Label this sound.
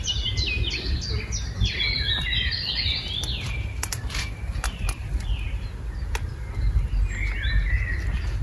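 songbird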